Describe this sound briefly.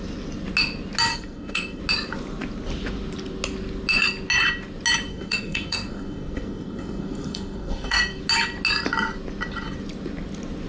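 Metal cutlery clinking and scraping against a plate while eating, in several clusters of short ringing clinks with pauses between.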